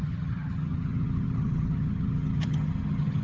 Walk around Molo dei Bersaglieri, Trieste TS, Italia - Trieste 1st of the year 2022: soundwalk
Trieste 1st of the year 2022: soundwalk
Saturday January 1st, 2022, walking in the centre town, on the pier, in and around Piazza Unità d'Italia.
Start at 2:15 p.m. end at 3:27 p.m. duration of recording 1h'12’21”
The entire path is associated with a synchronized GPS track recorded in the (kmz, kml, gpx) files downloadable here: